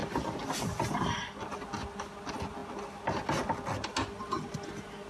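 Clicks, scrapes and knocks of a 1969 Camaro's center console being worked loose and lifted by hand, with a few sharper knocks past the middle, over a faint steady hum.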